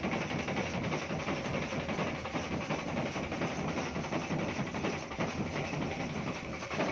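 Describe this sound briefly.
A large troupe of drummers beating big painted drums with mallets and sticks together, a dense, continuous fast rhythm with no break.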